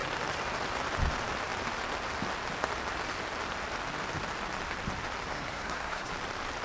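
Heavy rain falling steadily on the tent's fabric, an even hiss of many small drops.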